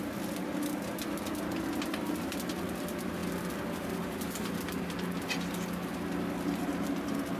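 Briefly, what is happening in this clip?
Straw fire burning under a wire-mesh grill of roasting hagfish.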